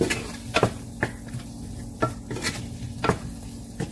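Wooden spatula stirring chicken and tomato in a nonstick sauté pan, knocking and scraping against the pan at irregular intervals, over the sizzle of the food frying.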